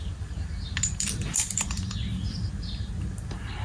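Light clicks and taps from a steel long socket being handled, a short cluster about half a second in with one sharper metallic click. Birds chirp faintly in the background.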